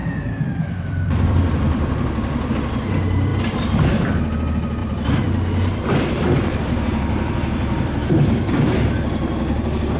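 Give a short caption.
Natural-gas Freightliner M2 garbage truck with an Amrep automated side-loader at work: engine running, with repeated clanks and knocks from the arm and the carts being lifted and emptied.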